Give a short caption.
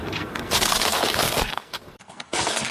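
A car tyre rolling over and crushing ears of corn, a dense crunching and crackling. After a brief gap, a tyre crushes a ball of M&M candies, their sugar shells cracking in a spray of crackles that stops abruptly.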